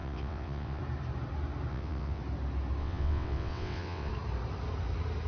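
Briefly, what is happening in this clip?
Rooftop gas package unit starting up on a call for heat.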